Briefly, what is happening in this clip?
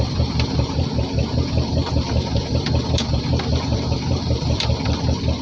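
A boat's engine running steadily with an even, rapid pulse. A few sharp clicks and knocks stand out above it.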